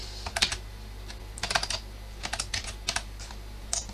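Typing on a computer keyboard: short runs of a few keystrokes with pauses between them, over a steady low hum.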